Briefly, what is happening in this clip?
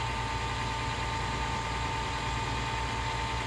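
Diesel engine of a truck-mounted concrete pump running steadily while it powers the hydraulics that move the boom, with a constant high whine over the engine's rumble.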